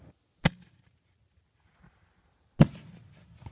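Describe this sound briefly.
Aerial fireworks bursting overhead.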